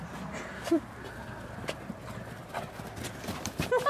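Dogs galloping on grass, their paws thudding on the turf in quick irregular knocks, with a short vocal sound about a second in and a cluster of louder thumps near the end.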